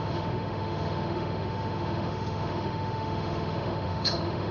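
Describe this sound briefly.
Steady low background hum with a thin, constant high whine.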